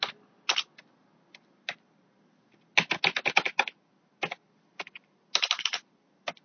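Computer keyboard typing, sharp separate key clicks in short runs: a few keystrokes at the start, a quick run of about ten a little past the middle while a phone number is entered, and a few more later.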